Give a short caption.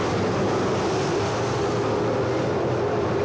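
Pro crate late model dirt race cars' V8 engines running together as the field circles the track, a steady engine drone whose pitch slowly wavers.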